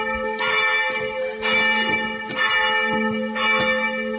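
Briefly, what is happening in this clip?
Church bells ringing.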